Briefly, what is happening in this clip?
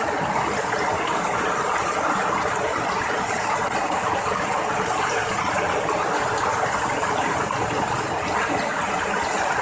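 Small rocky stream splashing and gurgling over low cascades into shallow pools, a steady, unbroken rush of water.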